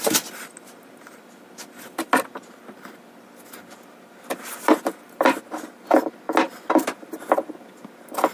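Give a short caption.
Small handling noises of gloved hands working plastic mixing cups over an epoxy mold.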